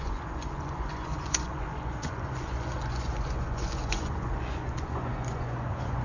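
Steady low mechanical hum under scattered light clicks and handling rustles, with one sharp click about a second in.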